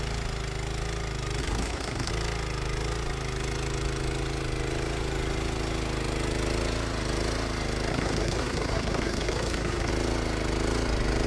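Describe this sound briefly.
Small petrol engine of a two-wheel walking tractor running under load as it ploughs hard, compacted soil, its note wavering.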